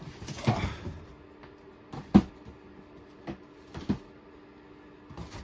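Cardboard model-kit boxes being handled and set down. There is a scraping rustle about a second in and a sharp knock a little past two seconds. A few lighter taps come around four seconds, and a longer sliding rustle comes near the end.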